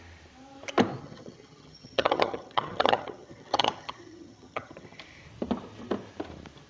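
Bubbles of a silicone pop-it fidget toy being pushed in by fingers, each giving a short sharp pop: single pops about a second in and near the end, and quick runs of several pops around two to four seconds in.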